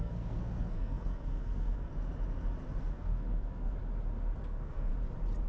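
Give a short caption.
Toyota Kijang Innova's 2.4-litre four-cylinder turbo diesel (2GD-FTV) and road noise while driving.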